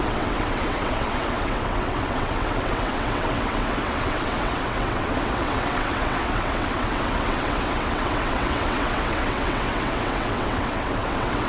Soundscapes > Urban
WATRFoun Large fountain out in the town bay, heard from Stakholmen island, Karlskrona, Sweden
Recorded 15:12 10/05/25 A large fountain placed in the middle of the bay. Since it’s a bit away from land there’s not many other sounds than the water flowing, maybe some faint town ambience and people. Zoom H5 recorder, track length cut otherwise unedited.
Ambience, Bay, Daytime, Field-Recording, Flow, Fountain, Karlskrona, Large, Sweden, Town, Water